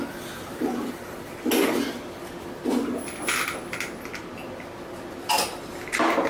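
Hard plastic bird bath tub being picked up and handled on a tabletop: a few sharp clacks and knocks, the loudest about one and a half seconds in and two more later on, with light rattling between.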